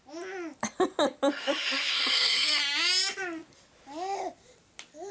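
Baby babbling in short rising-and-falling coos. About a second in comes one long, wavering high-pitched squeal lasting about two seconds.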